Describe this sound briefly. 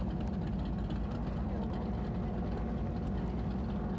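Offshore powerboat's engines climbing steadily in pitch as the boat closes in at high speed.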